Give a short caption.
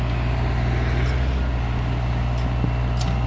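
Tatsuo JP80-8 excavator's diesel engine running steadily as it digs soil, with a few sharp clanks as the arm and bucket work.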